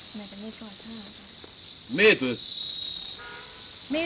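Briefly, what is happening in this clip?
Loud, steady, high-pitched drone of insects.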